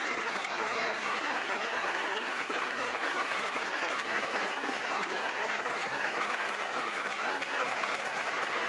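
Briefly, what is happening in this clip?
Audience applauding: a loud, sustained wash of clapping.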